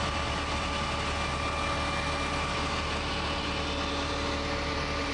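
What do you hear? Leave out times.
Flatbed tow truck's engine idling steadily, a constant low hum whose pitch steps up and down a few times.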